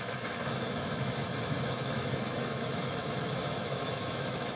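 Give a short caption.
Static and hiss from a Kraco KID-581H AM radio tuned between stations near the top of the AM band.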